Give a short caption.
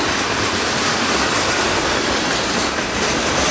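CN freight train's covered hopper cars rolling past, a steady rumble and rush of wheels on rail with the clickety-clack of wheels over rail joints.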